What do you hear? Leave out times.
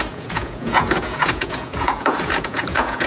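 Hand ratchet clicking in short, irregular runs as a radiator fan mounting bolt is turned out.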